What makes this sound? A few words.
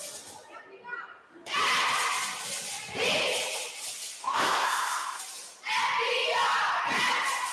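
cheerleaders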